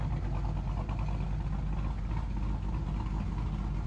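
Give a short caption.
Dodge Dakota's cammed engine idling steadily, heard at the rear tailpipes through an exhaust with resonators mounted mid-pipe, which knock the edge off its sound.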